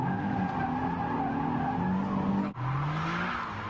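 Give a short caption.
Nissan 370Z drifting: its tyres squeal continuously in a steady high tone while its 3.7-litre V6 engine revs rise and fall underneath as the wheels spin.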